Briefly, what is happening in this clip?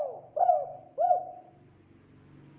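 Spotted dove (tekukur) cooing.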